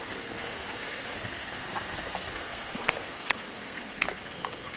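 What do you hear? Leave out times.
Steady running water in a koi pond.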